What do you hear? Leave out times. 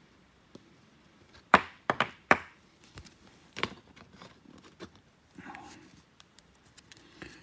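A stack of baseball cards being handled.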